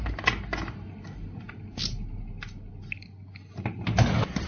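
Scattered clicks, taps and scrapes of hands working the filler cap on the body of a UDT UCS-45S chainsaw.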